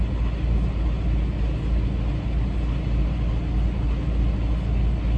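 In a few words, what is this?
truck engine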